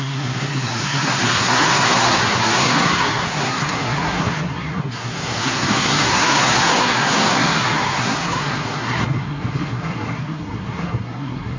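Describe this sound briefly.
Car traffic heard from inside a car.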